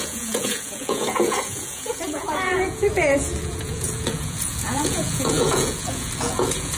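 Diced onions sizzling in hot oil in a black iron kadai, with a metal spatula scraping and knocking against the pan as they are stirred. A brief squeak is heard about three seconds in.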